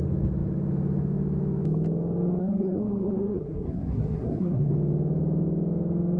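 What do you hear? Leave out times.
2019 Ford Mustang GT's 5.0-litre V8 running through a Corsa Xtreme cat-back exhaust, heard from inside the cabin while accelerating on the road with a steady, deep drone.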